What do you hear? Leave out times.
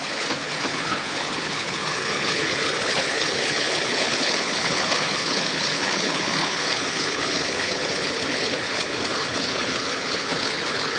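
Graham Farish N gauge Class 20 model locomotive running on track with a rake of tank wagons: a steady rattle of wheels over the rails with a thin, steady high motor whine. No sound decoder is fitted, so this is the model's bare mechanism, not simulated diesel sound.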